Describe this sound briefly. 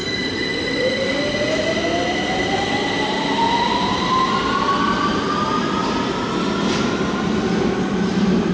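London Underground Victoria line 2009 Stock train braking into the platform, its traction-motor whine falling in pitch as it slows.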